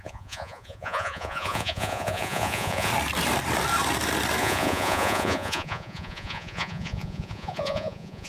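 Plastic wheels of a child's toy ride-on jeep rolling and grinding on a concrete sidewalk as a bulldog pushes it, ending with a sharp knock about five seconds in. A few short chirps follow.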